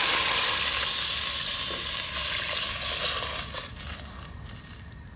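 Water poured from a pot into a hot pot of pineapple, tomato and lemongrass sautéed in oil, rushing and sizzling, then dying down about three and a half seconds in. A single sharp clink near the end.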